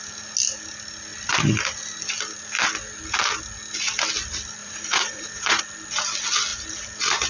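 Plastic bubble wrap around a packaged phone LCD screen crackling and clicking as it is handled and slit open with a pointed tool. There are about a dozen sharp, irregular clicks, with a short high rustle early on and another near the end.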